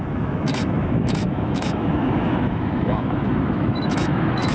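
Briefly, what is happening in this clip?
Airbus A330 Voyager airliner on final approach with landing gear down, its Rolls-Royce Trent 700 turbofans growing steadily louder as it nears and passes overhead.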